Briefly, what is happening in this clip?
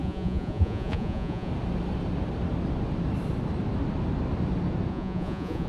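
São Paulo Metro train running in along the elevated track.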